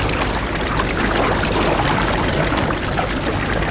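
Bloodhound wading through a shallow rocky stream, its legs splashing in the running water.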